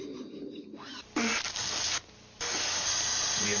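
Hissy, low-fidelity film soundtrack. A brief scratchy noise starts suddenly a little over a second in, then a steady tape-like hiss runs on, with a voice near the end.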